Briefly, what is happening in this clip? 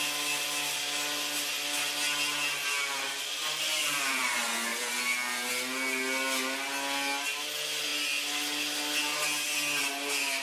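Angle grinder with a twisted wire wheel running continuously, scrubbing rust off a steel body panel.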